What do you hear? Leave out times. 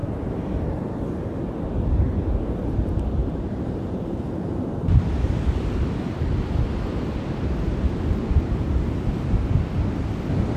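Wind buffeting the microphone in low, uneven gusts over the steady wash of surf breaking on a beach.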